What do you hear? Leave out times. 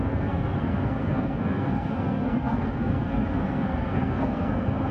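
Freight train of empty open ballast wagons rolling past on the rails and drawing away, with a steady mass of wheel and wagon noise.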